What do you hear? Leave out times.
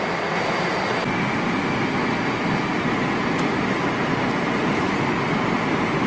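Steady in-flight cabin noise of a Boeing 777-300ER at cruise.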